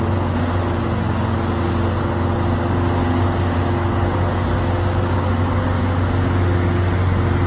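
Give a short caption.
Hitachi Zaxis 670 excavator's diesel engine running steadily under digging and swinging load, a low hum with a constant pitch.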